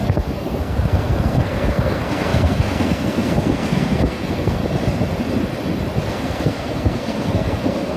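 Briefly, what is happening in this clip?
Freight train of tank cars rolling past: a steady rumble and rattle of steel wheels on the rails, with frequent sharp clacks throughout.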